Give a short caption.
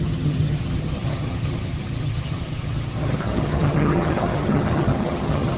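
Steady rain falling with rolling thunder.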